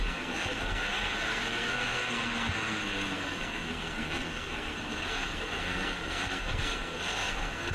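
Arctic Cat ATV engine running under throttle, its pitch rising and falling as the revs change, with a few low thumps.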